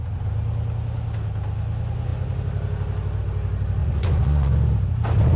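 Rock crawler buggy's engine at low, steady revs as it crawls up a rock ledge, growing louder near the end as it pulls harder. A single sharp click about four seconds in.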